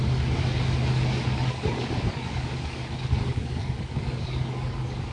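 Strong gusty wind rushing through the trees and leaves, buffeting the microphone as a low rumble that swells and eases.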